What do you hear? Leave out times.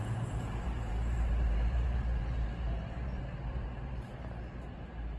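East Midlands Railway Class 222 Meridian diesel multiple unit passing close by: its underfloor diesel engines give a steady low drone under the rumble of the wheels, with sharp clicks as the wheels cross rail joints and points.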